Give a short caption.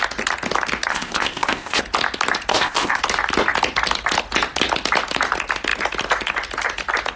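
Applause: a group of people clapping steadily, many quick overlapping claps, for the whole stretch.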